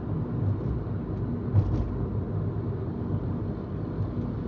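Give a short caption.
Engine and road noise heard from inside a moving car, a steady low rumble.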